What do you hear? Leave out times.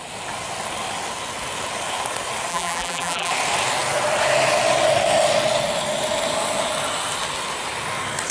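N-gauge model train running along its track: small electric motor whine and the rattle of wheels on the rails.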